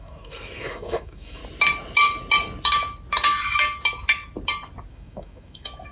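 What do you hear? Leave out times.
Metal spoon beating eggs in a glass bowl: rapid clinking of the spoon against the glass, in two spells of quick strikes.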